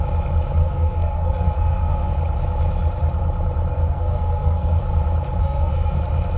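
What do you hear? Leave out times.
Engine of a small catamaran cruiser running steadily under way: a constant low drone with a steady higher whine over it.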